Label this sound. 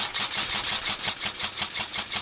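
airsoft rifle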